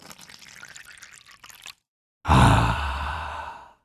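Gulping, swallowing sounds of someone drinking from a bottle for about two seconds. After a brief pause comes a loud exhaled sigh that fades away.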